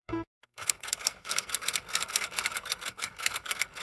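A short thump, then fast, irregular mechanical clicking, about eight clicks a second, much like typing on keys.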